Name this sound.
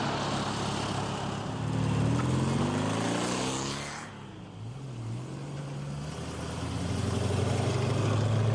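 car engine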